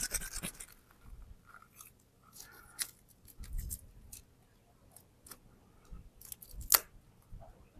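Garlic clove rolled inside a tube garlic peeler between the palms: faint rubbing with scattered small crackles and clicks of the garlic skin, one sharper click about six and a half seconds in.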